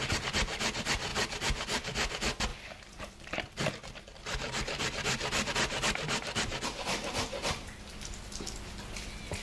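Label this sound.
scraping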